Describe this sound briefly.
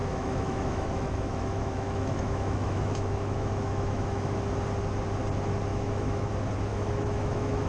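Fire engine driving at a steady speed, heard from inside the cab: a steady engine drone under constant tyre and road noise.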